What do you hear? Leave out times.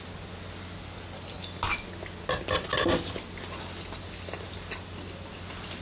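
Knife and fork on a wooden chopping board.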